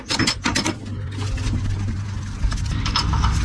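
Pliers working a cotter pin and washer off a shock absorber's upper mounting stud: a quick run of sharp metal clicks in the first second, then a few faint ticks, over a steady low hum.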